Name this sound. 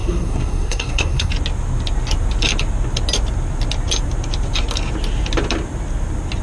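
mortise lock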